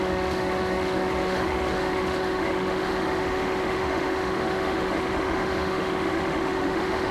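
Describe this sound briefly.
Motorcycle engine running steadily at motorway cruising speed, its drone holding one pitch, under a constant rush of wind and road noise.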